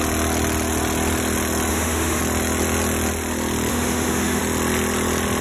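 Predator 212 single-cylinder four-stroke engine on a longtail mud motor, with custom exhaust, air-intake and rejet upgrades, running steadily under load as it drives a 6-inch weedless prop and pushes the boat along. A steady hiss of wind and water spray runs underneath.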